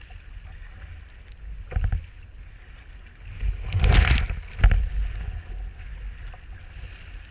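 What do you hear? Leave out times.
Wind buffeting the microphone of a deck-mounted camera on a sea kayak in surf, with waves and spray splashing over the kayak several times.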